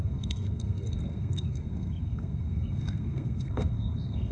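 Small metallic clicks and ticks of fishing hooks and bits of scrap being picked off a magnet-fishing magnet, with a sharper knock about three and a half seconds in as the magnet is set down on the wooden dock rail, over a steady low rumble.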